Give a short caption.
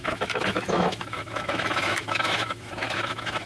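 Hand tool scraping and picking at the wood of a broken cabinet door frame, cleaning out the broken joints.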